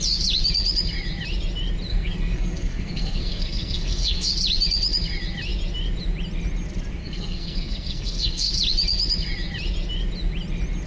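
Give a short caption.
Bird chirping.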